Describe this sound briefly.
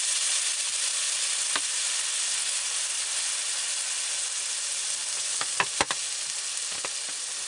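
Food sizzling in a hot pan, with scattered light clicks of a utensil.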